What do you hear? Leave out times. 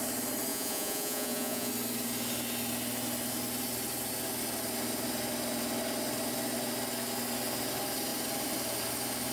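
Band sawmill running steadily, its blade sawing a board off a pear log: an even, unbroken machine drone.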